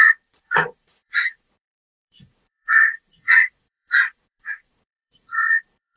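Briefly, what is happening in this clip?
About a dozen short, sharp computer-mouse clicks at an irregular pace.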